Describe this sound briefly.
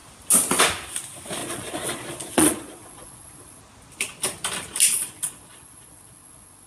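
Irregular clicks, taps and rustling of electrical wires and metal tools being handled inside a residential breaker panel as neutral wires are landed on the neutral bar.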